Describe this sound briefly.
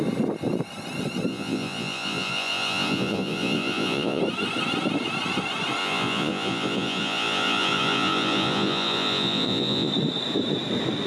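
ScotRail Class 380 Desiro electric multiple unit pulling away from the platform and gathering speed.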